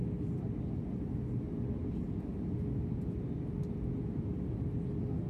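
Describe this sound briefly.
Steady roar of an Airbus A320-214's CFM56 engines and the airflow, heard inside the passenger cabin, with a constant steady hum running through it.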